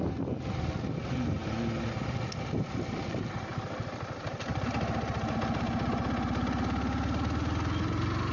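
Motorcycle engine running while riding, heard from on the bike. It picks up speed from about five seconds in, its pitch rising steadily.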